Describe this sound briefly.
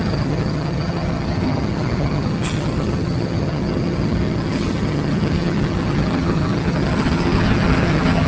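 City bus engines running as the buses pull away one after another.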